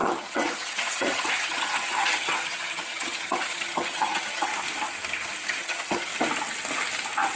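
Curry leaves, garlic, ginger and green chillies sizzling in hot sesame oil in a non-stick kadai, stirred with a spatula that scrapes and clicks against the pan now and then.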